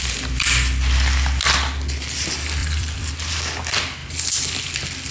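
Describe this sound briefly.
Hands kneading and squeezing glossy slime packed with foam beads, giving a string of sharp, irregular pops and clicks as trapped air pockets burst and the beads crunch.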